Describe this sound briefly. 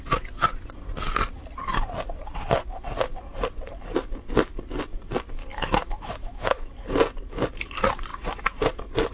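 Hard frozen matcha ice being bitten and crunched between the teeth: a dense, continuous run of sharp cracks and crunches.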